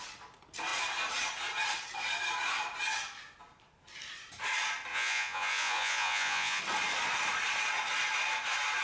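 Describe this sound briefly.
Steel hand trowel scraping across wet concrete in quick repeated strokes with a metallic ring.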